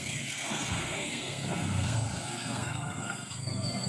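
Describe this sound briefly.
A cow being milked by hand, milk squirting in short repeated streams into a plastic can, over a low, rough rumble.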